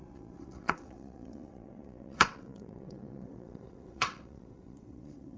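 Kitchen knife chopping through a beetroot onto a cutting board: three separate sharp chops, a second or more apart, the middle one loudest.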